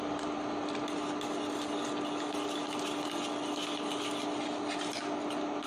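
Steady hum of an induction cooktop running under a pot, with a metal spoon scraping and clicking against the stainless steel pot as thick sauce simmering in it is stirred.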